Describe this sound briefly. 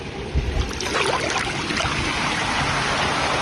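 Wooden canoe paddle dipping and splashing in pond water, with a few low thumps.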